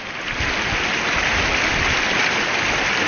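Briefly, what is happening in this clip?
Flowing water rushing steadily.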